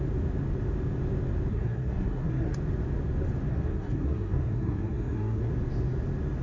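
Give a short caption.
Steady rumble of engines and airflow inside an Airbus A320 passenger cabin in flight, heard at a window seat beside the engine, with a faint steady whine above it.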